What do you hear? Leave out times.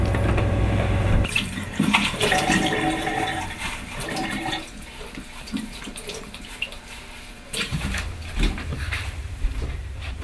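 Dishes being hand-washed at a kitchen sink.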